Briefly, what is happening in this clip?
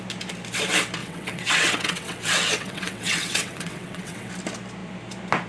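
Paper label being peeled and torn off a cardboard tube of refrigerated biscuit dough, in several rustling tears.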